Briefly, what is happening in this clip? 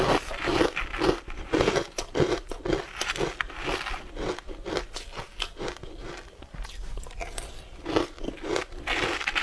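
Close-miked chewing and crunching of crumbly food, a dense run of crisp crackles that comes in louder spells.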